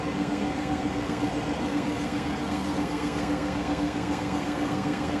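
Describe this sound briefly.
Steady machine hum with hiss and a constant low drone, unchanging throughout, such as playback equipment running; no voices.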